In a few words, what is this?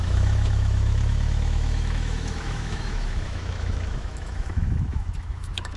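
car engine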